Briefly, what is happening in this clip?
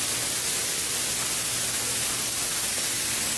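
Indoor waterfall splashing down a stone wall, a loud, steady rushing hiss.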